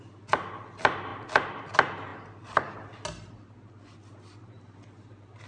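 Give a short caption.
Chef's knife chopping an onion on a plastic chopping board.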